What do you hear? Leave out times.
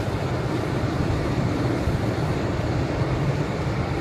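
Steady road noise heard from inside a car at highway speed on a rain-soaked road: engine and tyre drone with a wet hiss.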